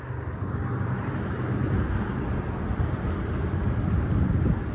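Steady rumble of road traffic, with cars and trucks passing on a nearby road.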